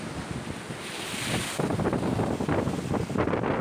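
Stormy Baltic Sea waves washing in over the shore, with a high hissing wash about a second in. Wind buffeting the microphone grows louder from about one and a half seconds in.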